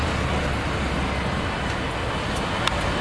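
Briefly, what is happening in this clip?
Airbus A321's jet engines during its landing rollout on the runway: a steady, loud rush with a deep rumble underneath.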